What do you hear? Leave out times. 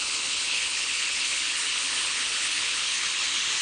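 xTool MetalFab handheld fiber laser welder running a bead along a 12-gauge mild steel corner joint, giving a steady, even hiss.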